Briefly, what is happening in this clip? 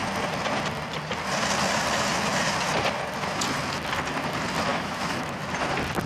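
Yanmar VIO50 mini excavator's diesel engine running under work as the machine slews and tracks, with occasional sharp clanks from the tracks and undercarriage.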